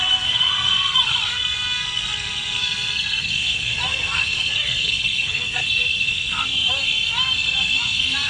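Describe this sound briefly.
Street protest convoy of many motorcycles: a low rumble of motorcycle engines under a continuous shrill, high-pitched din and shouting voices.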